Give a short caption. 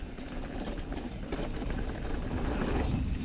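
Mountain bike descending a fast dirt trail: a steady rush of tyres and wind, with the bike rattling and clattering over bumps.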